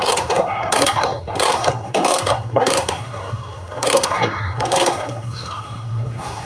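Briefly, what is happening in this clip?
Ratchet wrench clicking in quick runs as it turns the seat belt's anchor bolt on a car's B-pillar.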